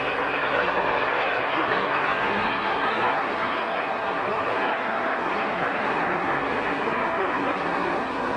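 The Airbus A320-211's twin CFM56 turbofan engines at takeoff power during the takeoff roll: a steady jet roar with a faint high whine, easing slightly as the airliner moves away.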